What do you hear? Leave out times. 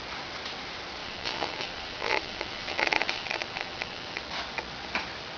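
Steady hiss of garage room tone with scattered faint clicks and rustles.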